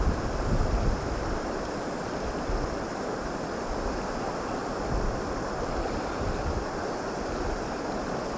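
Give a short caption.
Steady rush of a shallow, stony stream flowing around the wading angler.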